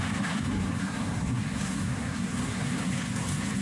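Kubota rice combine harvester engine running with a steady, even drone.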